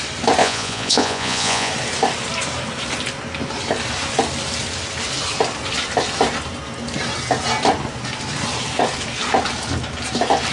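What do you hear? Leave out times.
A wooden spatula stirring and scraping thick, sticky jujube pickle around a metal pan, with irregular soft knocks against the pan, over a steady sizzle of the pickle cooking down on low heat.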